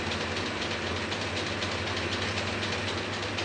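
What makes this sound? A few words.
optical printer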